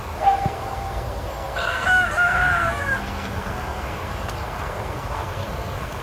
Soundscapes > Nature
New rooster afternoon first call 02/08/2024
New rooster afternoon first call